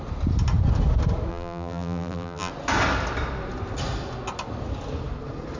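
Barbell and weight plates in a gym: a low rumble of thuds about half a second in, then one sharp metal clank about two and a half seconds in, with a few light ticks.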